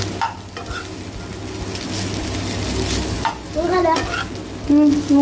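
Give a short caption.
Chow mein noodles with chicken and egg sizzling in a frying pan while being stirred and tossed with a metal spoon, with a few sharp clicks of the spoon against the pan.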